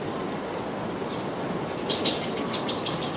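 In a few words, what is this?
animal call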